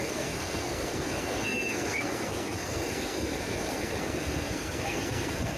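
Wind buffeting the microphone over a steady rush of waves on an open beach, with a few faint brief high chirps.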